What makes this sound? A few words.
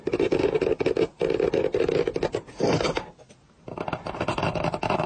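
carving knife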